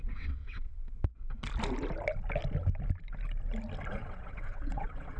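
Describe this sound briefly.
Seawater rushing and gurgling around an action camera held under the surface, a steady muffled wash.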